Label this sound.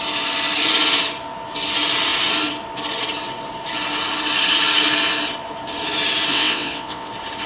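wood lathe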